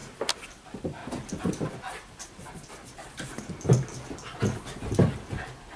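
Two puppies play-fighting: breathing hard, scuffling and giving short low grunts in spurts. The grunts come strongest from about three and a half seconds in.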